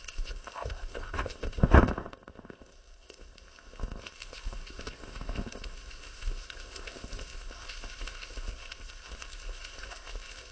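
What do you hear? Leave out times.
Underwater sound of water moving.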